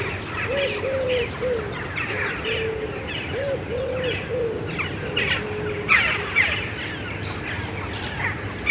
Soundscapes > Urban
Jackdaws, swifts, sparows pigeons and other birds at the evening in Rostrenen. Birds are flying aroud in a large place. Some cars and other anthropic sounds.